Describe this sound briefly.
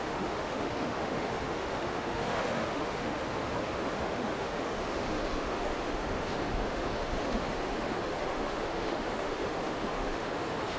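Small mountain trout stream flowing: a steady, even rush of running water.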